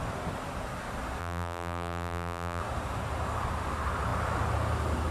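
A motor vehicle's engine running, with a steady low hum that grows louder over the last couple of seconds, over a broad rushing background noise.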